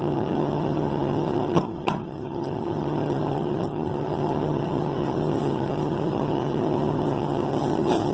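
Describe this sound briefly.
A steady mechanical hum with a constant low tone, broken by a few scattered clicks and knocks.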